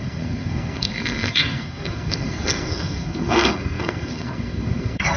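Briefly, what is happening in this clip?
Otters chirping.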